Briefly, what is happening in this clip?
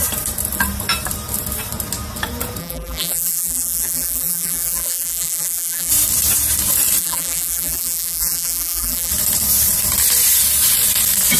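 Spring onion, garlic, ginger and shiitake mushrooms sizzling in hot oil in a stainless steel pot, stirred with a spatula that scrapes and taps against the pot.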